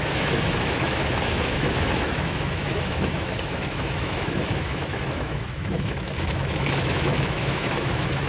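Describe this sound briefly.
Heavy rain pelting a car's roof and windshield, heard from inside the cabin as a steady, dense hiss, with a steady low hum underneath.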